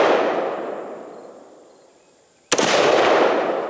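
AR-15 rifle firing 5.56 rounds one at a time. The long rolling echo of a shot fired just before fades out, then a single sharp shot comes about two and a half seconds in, its echo rolling away over the next second or two.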